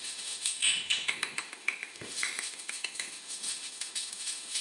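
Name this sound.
ferret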